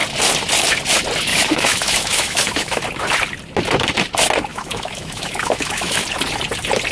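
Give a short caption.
Water pouring and trickling into a plastic cat litter tray being washed, with splashing as a sponge scrubs it in soapy water.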